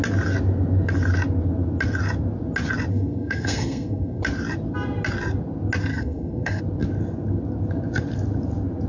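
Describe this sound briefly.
Small kitchen knife slicing gulaman jelly into thin strips, its blade tapping against a plate in sharp, irregular clicks.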